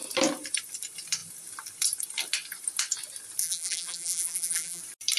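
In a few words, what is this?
frying ghee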